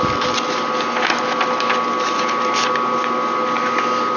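Paper pages of an old stapled booklet being turned by hand: light rustling with small ticks of paper, a few stronger ones just over a second in, over a steady hum.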